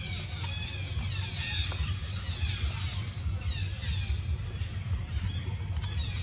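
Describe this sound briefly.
Outdoor ambience.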